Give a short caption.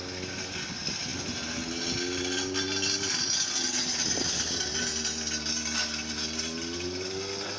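Triumph TT600 motorcycle's inline-four engine running under throttle while cornering.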